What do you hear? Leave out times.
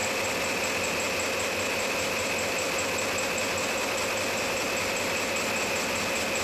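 Steady machinery noise of a ship's engine room: a constant dense hum with several steady whining tones held at different pitches, unchanging throughout.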